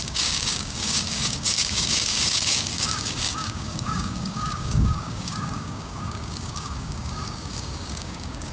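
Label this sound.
rustling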